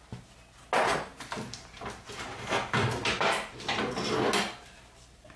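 Tools and hard objects being handled and knocked about: a run of irregular knocks and clatters starting about half a second in and dying away near the end.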